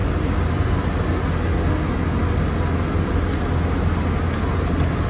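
A steady low droning hum with a constant noisy rush over it, unchanging throughout, and a few faint small clicks.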